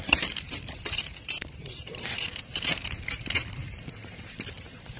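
Rustling, crackling handling noise from a hand-held phone rubbing against clothing while its holder walks, with irregular clicks and scrapes.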